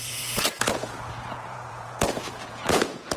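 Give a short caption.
Firework cake (a 25-shot Mirnovec Tornado box) being fired.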